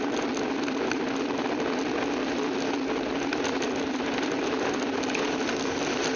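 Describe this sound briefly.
Steady wind and road noise on a bicycle-mounted camera's microphone while riding in city traffic.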